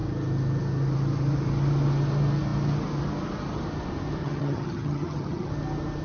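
Diesel locomotive engine of an approaching container freight train, a steady low drone whose main tone drops slightly lower a little past halfway.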